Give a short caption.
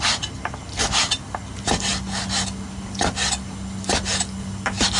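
Tap water running into a stainless steel sink while raw chicken thigh is rinsed and rubbed by hand.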